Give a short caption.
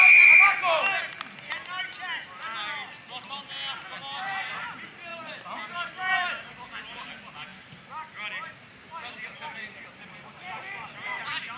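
Spectators and players shouting and calling out over a steady babble of voices.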